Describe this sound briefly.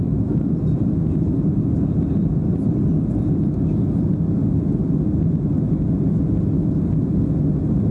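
Steady low rumble of an airplane in flight, heard from inside the cabin: the even drone of engines and rushing air.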